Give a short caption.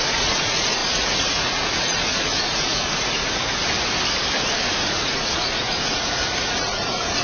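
Songbirds calling over a steady outdoor hiss.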